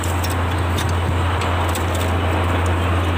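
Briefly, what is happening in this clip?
Spotted dove cooing, a low hooting call.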